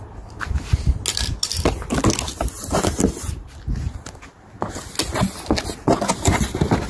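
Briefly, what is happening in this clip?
Cardboard box being opened by hand: its flaps are pulled back and the packing inside is handled, giving irregular rustling, scraping and sharp knocks.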